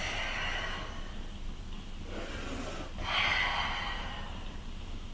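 A woman breathing hard through the effort of a core exercise: two long breaths, the second, starting near three and a half seconds in, the louder.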